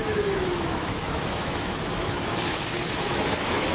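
Steady hiss of rain falling on umbrellas and the street, mixed with traffic noise, with a brief faint voice near the start.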